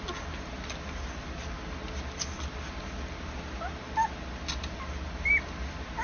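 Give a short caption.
Week-old Alaskan Malamute puppies nursing, giving a few short, high, mewing squeaks.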